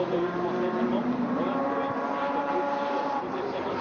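A car engine running at fairly steady revs, its pitch shifting briefly up and down a few times.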